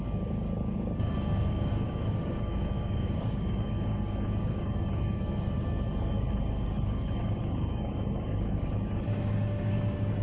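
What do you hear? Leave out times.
Steady drone of an aircraft's engines and rotor or propeller heard from on board, a low hum with a few steady tones on top.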